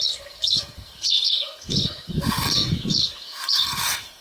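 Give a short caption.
Pencil scratching on a wooden board in repeated short strokes as lines are marked and a circle is traced around a disc.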